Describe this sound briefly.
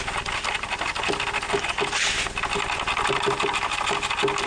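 Scattered clicks and light metallic knocks of a socket wrench and fittings being handled as a car battery's terminal connectors and retaining bracket are fitted, with rustling from gloved hands working in the engine bay.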